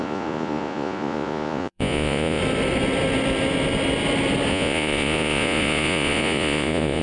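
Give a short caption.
A road vehicle driving at speed: steady wind and road noise, with a faint engine note sliding up and down underneath.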